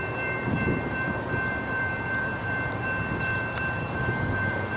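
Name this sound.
vehicle horn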